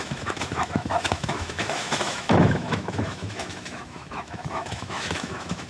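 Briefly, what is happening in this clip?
German shepherd dogs' paws scrambling and skidding over dry fallen leaves as they chase back and forth, an irregular rustling and scuffing.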